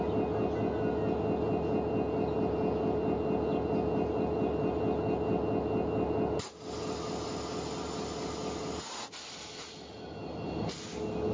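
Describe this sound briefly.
Diesel-electric locomotive running steadily at a standstill: a loud, even hum with a steady tone and a fast regular pulse.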